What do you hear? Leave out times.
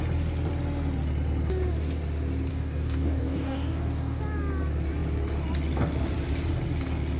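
Kato crawler excavator's diesel engine running with a steady low drone.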